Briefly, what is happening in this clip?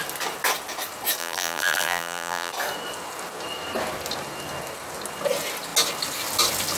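Chilies, shallots and garlic frying in hot oil in a wok, with a quiet sizzle underneath.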